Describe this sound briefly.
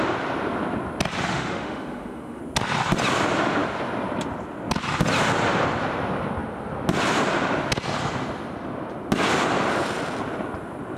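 Aerial fireworks bursting overhead.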